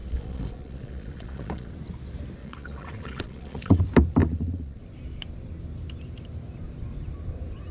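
Steady low wind rumble on the microphone, with scattered small clicks and knocks of spinning tackle being handled in a plastic kayak, and a short cluster of louder knocks and thumps about three and a half seconds in.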